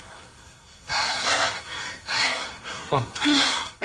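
A person breathing heavily in a run of audible breaths, with a short voiced gasp falling in pitch about three seconds in.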